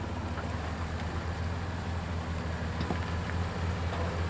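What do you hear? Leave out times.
Off-road 4x4 engines working at crawling speed over rocks.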